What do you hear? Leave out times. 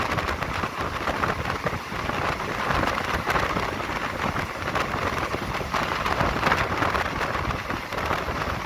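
Running noise of a moving passenger train heard from an open carriage window.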